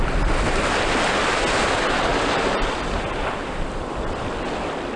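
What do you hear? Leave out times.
Small waves breaking and washing up a sandy beach.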